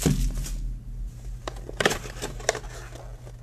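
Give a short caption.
Plastic shrink-wrap being torn and crumpled off a box of trading cards.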